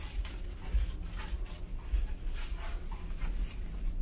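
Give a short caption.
Steady low hum of a car ferry under way, with footsteps and soft handling knocks as someone walks through the passenger corridor.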